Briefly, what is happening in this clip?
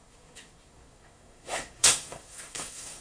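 Hands opening a hockey card box: a cardboard outer box handled and a metal tin set down and its lid lifted off. Irregular sharp clicks, knocks and scrapes with short rustles of cardboard.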